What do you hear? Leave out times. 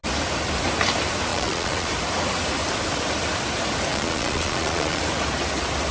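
Mountain stream rushing steadily over rocks in a small cascade.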